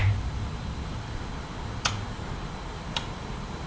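Computer mouse clicking: a click at the start, then single sharp clicks about two seconds and about three seconds in.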